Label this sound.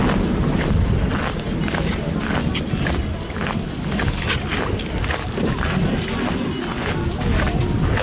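outdoor ambience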